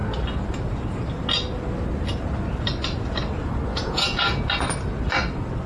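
Scattered faint clicks and knocks of a lawn mower blade and its mounting hardware being handled and worked loose from under the tipped-over deck, with a quick cluster of clicks from about four seconds in and the loudest one near the end.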